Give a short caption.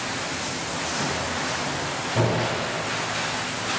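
High-pressure water spraying steadily from car wash wands, a continuous loud hiss.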